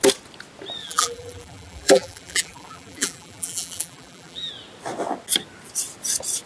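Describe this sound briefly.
A knife cutting and scraping through a fish's flesh and skin as it is filleted.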